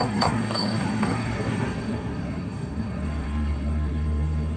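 Steady low machine hum with several short metallic clinks in the first second or so; the hum grows heavier about three seconds in.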